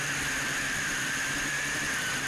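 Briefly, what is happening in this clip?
FPV quadcopter's electric motors and propellers whining steadily, heard up close on board, the pitch wavering slightly with the throttle as it climbs.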